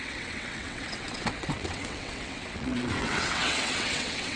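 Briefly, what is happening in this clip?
Heavy rain falling steadily.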